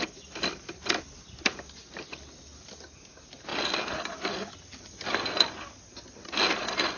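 Hand-cranked eight-cylinder model of a variable-compression engine turning over: its plastic gears and linkages click several times a second at first, then give a rattling whir that swells and fades about every second and a half as the crank goes round.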